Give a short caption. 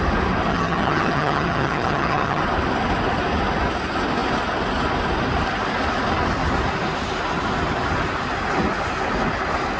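Steady urban traffic noise: an even rumble of vehicles with no distinct events.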